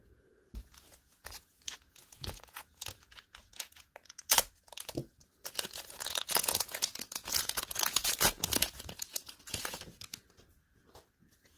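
Foil wrapper of a Pokémon booster pack crinkling and crackling as it is handled, then torn open with dense, loud ripping and crinkling through the second half that eases off near the end.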